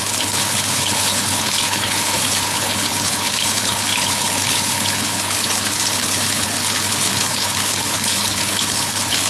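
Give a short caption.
Minced-meat patties (shammi kebabs) shallow-frying in hot oil in a frying pan, a steady dense sizzle and crackle.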